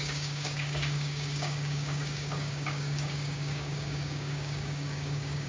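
Sliced onions sizzling in hot oil in a pan, a steady frying hiss with a few light clicks.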